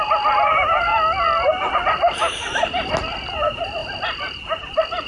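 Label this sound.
coyote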